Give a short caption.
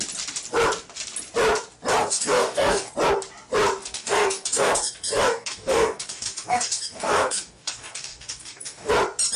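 Basset hound barking in play.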